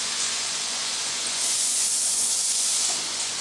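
Potato fries deep-frying in hot oil in an electric deep fryer, a steady sizzling hiss of bubbling oil. The hiss swells louder and brighter for about a second and a half in the middle.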